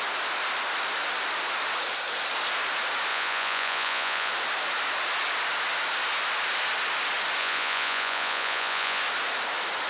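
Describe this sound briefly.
Airflow rushing over an RC glider's onboard camera in flight: a loud, steady rush of wind noise with a steady high tone on top.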